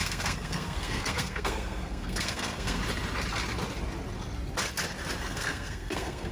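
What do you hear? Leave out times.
An engine running steadily with a low rumble, over scattered sharp knocks and clatters.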